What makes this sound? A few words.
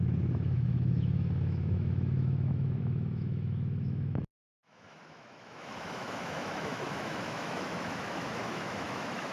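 stream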